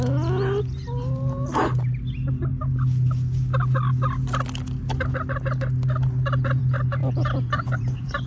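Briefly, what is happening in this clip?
Backyard chickens clucking.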